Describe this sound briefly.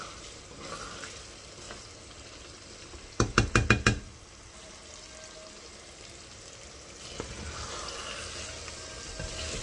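Minced meat and spinach sizzling in a metal pot as it is fried dry, with the last of its moisture cooking off, stirred with a wooden spoon that scrapes and clicks against the pot.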